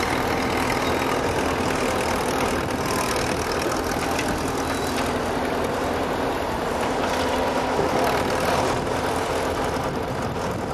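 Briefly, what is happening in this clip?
The engine of a Menck M40 cable excavator with a backhoe bucket runs steadily while the machine digs and loads.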